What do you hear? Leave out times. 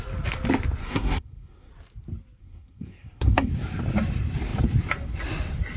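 Long thin wooden rolling pin rolling dough across a wooden board: a continuous rumbling roll broken by light wooden knocks and clicks.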